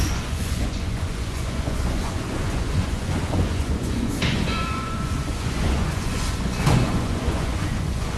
mystery sound from dance workshop